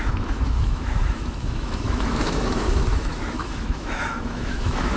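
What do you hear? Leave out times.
Mountain bike ridden fast down a rough enduro trail over roots and rocks: tyres on the ground and the bike rattling and knocking over bumps, with a constant rumble of wind on the microphone.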